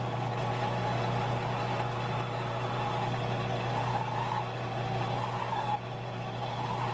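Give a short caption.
A metal lathe turning a wooden handle.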